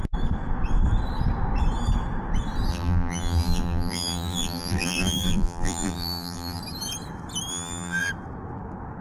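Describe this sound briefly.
Bald eagles calling.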